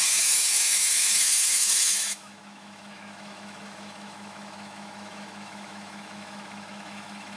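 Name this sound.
steam engine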